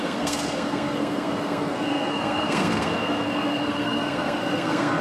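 Madrid Metro line 8 train moving along an underground platform: a steady rumble with a steady electric whine, and two sharp clicks, about half a second and about three seconds in.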